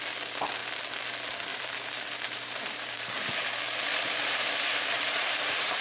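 Sliced okra and shrimp frying in a pan, almost done, with a steady sizzle. The sizzle grows louder about halfway through and cuts off suddenly near the end.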